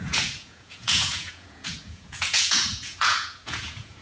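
A series of short, irregular scuffing and rustling sounds, about seven in four seconds, each a brief hiss with quiet in between.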